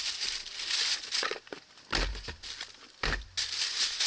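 Thin plastic shopping bag rustling and crinkling as cardboard parts boxes are pulled out of it, with two sharp knocks about two and three seconds in.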